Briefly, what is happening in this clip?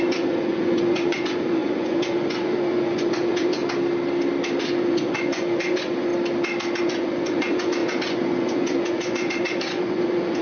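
Hammer blows on a red-hot steel knife blade lying on an anvil.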